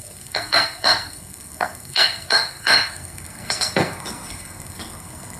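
Knocks of a wooden block against the steel housing of a small electric motor, about nine in three quick groups with a short metallic ring after each: he is knocking to loosen the motor's end cap and split the case open.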